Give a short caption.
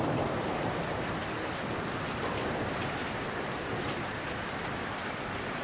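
Heavy rain falling steadily in a dense hiss.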